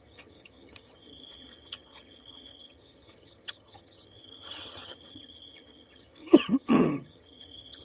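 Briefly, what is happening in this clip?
Chorus of insects calling steadily: a continuous high-pitched buzz.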